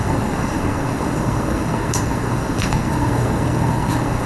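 Two short, sharp clicks less than a second apart from a second-generation iPod Shuffle's small aluminium case being handled while it is wiped with a paper towel; otherwise near silence.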